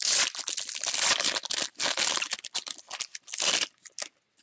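A football trading card pack's wrapper being torn open and crinkled as the cards are pulled out. The crackling stops about three and a half seconds in, leaving a few faint ticks.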